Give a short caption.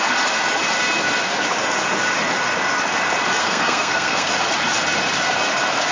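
SITEUR light rail trains passing close by: a steady rumbling rush of wheels on rail, with a thin high whine held over it.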